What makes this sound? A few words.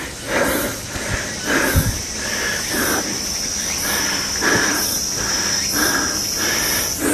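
insects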